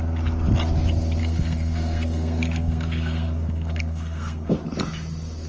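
A person chewing a mouthful of smoked meat, with a few short wet mouth clicks, over a steady low machine hum.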